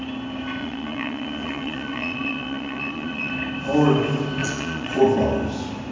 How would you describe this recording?
Sounds from audio and video installations from the Cold Coast Archive project, featuring the Svalbard global Seed Vault (with background Center ambience).